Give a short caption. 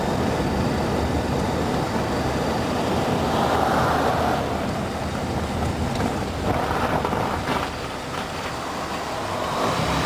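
Car driving, heard from inside: a steady mix of engine and tyre road noise.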